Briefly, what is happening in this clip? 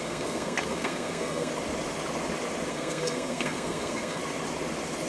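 A metal spoon clicks lightly against a ceramic plate a few times while stirring through a thick curry, over a steady background hiss.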